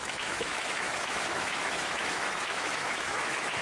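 Audience applauding steadily, a dense sustained clapping that swells in right at the start.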